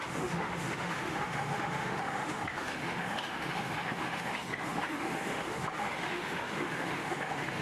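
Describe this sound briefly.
Pressure washer running a venturi mud sucker attachment, its suction tube drawing water, sludge and small stones up out of a bucket: a steady rushing hiss of water with scattered clicks of gravel rattling through the tube, over a steady low hum.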